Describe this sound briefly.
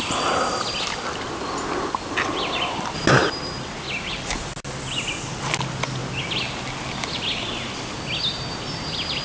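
Small birds chirping repeatedly, with two quick swishes of a fishing rod being cast.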